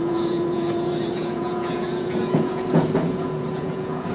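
Commuter train running, heard from inside a passenger car: a steady whine that rises slowly in pitch over a rumbling hum, with a few short knocks past halfway.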